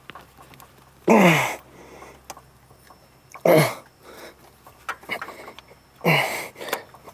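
Four short, breathy vocal sounds, each falling in pitch, spaced about two to three seconds apart.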